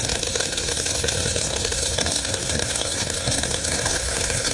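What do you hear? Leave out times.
MIG/MAG gas-shielded welding arc on steel U-channel, laying a fillet weld along an inside 90-degree corner.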